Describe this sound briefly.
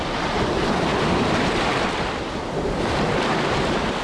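Rough, wind-driven sea surf washing up on a sandy beach, with wind buffeting the microphone.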